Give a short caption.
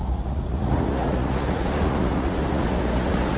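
Loud wind rushing and buffeting over the camera's microphone during parachute canopy flight.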